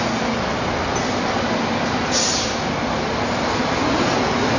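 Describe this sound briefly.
Steady road traffic and idling vehicle engines.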